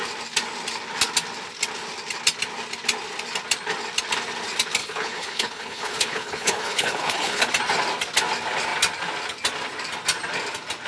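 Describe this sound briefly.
Water-well boring rig's engine running steadily, with many sharp clicks and knocks from the rig over it.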